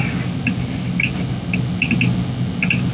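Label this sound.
computer keyboard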